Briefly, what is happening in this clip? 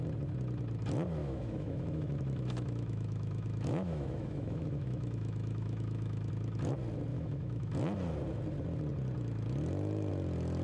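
Honda CBX1000's inline-six engine running through a Pipemasters six-into-six exhaust. It idles with a string of quick throttle blips.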